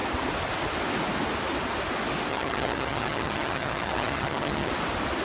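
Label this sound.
river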